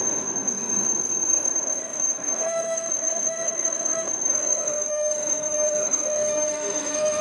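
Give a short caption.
Steel freight train pulling out.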